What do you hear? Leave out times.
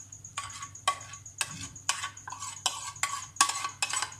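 Metal spoon clinking and scraping against a steel pan and a plastic bowl as a wet vegetable mixture is scraped into the pan.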